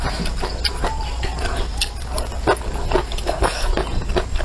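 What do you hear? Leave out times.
Kitchen work sounds during cooking: irregular knocks and clinks of utensils and cookware.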